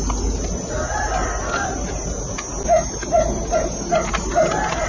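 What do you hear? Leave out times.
Light plastic clicks and knocks as a cassette is handled from its clear case into the tape deck of a Retekess TR606 radio cassette player and the cassette door is shut.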